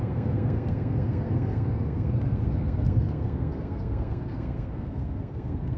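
Steady low rumble of city street ambience, mostly distant traffic, with a couple of faint clicks.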